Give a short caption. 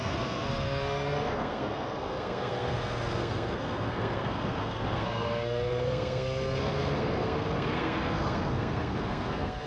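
Polini air-cooled 70 cc mini motard engine at racing speed, heard from an onboard camera on the bike.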